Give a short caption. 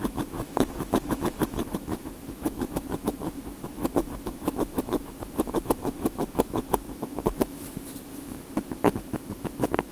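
Bamboo ear pick scraping against a wired earbud.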